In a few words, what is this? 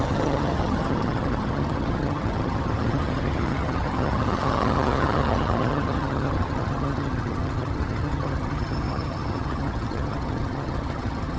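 car horn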